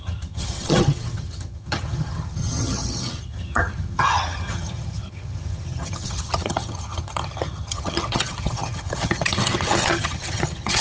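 Paper rustling and sliding as a manila clasp envelope is handled and opened and a sheet of paper is drawn out, with scattered small clicks and scrapes that are busiest near the end. A single thud comes about half a second in.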